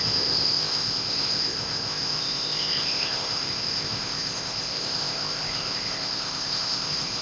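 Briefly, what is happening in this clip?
Insects chirring in a steady high pitch, with a few faint bird chirps.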